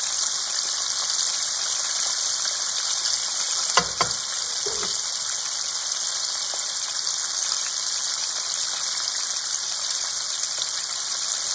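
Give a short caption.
Breaded chicken pieces deep-frying in hot oil: a steady bubbling sizzle, with two sharp clicks a little past the two-thirds mark.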